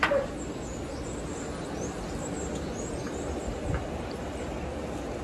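Steady outdoor background noise with faint, scattered high bird chirps and a single knock less than half a second in.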